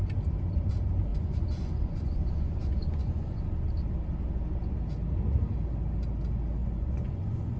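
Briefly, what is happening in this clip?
Steady low rumble of a car driving in traffic, heard from inside the cabin.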